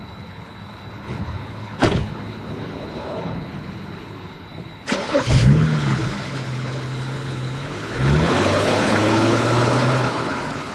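Two car doors slam shut, then a BMW coupe's engine starts about five seconds in, flaring up and settling to a steady idle. Near the end it revs up as the car pulls away.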